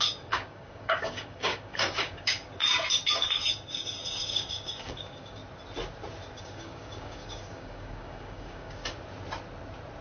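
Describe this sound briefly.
Small plastic toys and items clattering and knocking in an open hard-shell suitcase on a tiled floor while it is being packed.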